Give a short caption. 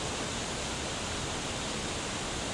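Small waterfall spilling down a rock face: a steady, even rush of falling water.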